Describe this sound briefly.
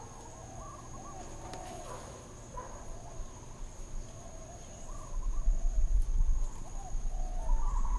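Dogs howling and whining, several wavering calls overlapping one another.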